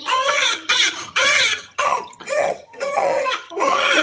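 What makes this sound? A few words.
baby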